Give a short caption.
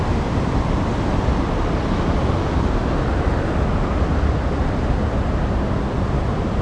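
Steady rushing noise of river water pouring over concrete weirs, mixed with low wind rumble on the microphone.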